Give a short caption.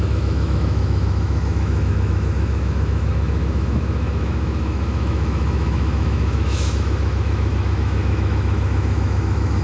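Diesel locomotive pulling a train past at low speed, its engine a loud, steady deep rumble.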